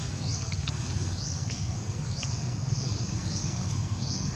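A short, high, rising chirp from a small animal, repeated about once a second over a steady low rumble. A sharp click comes right at the start.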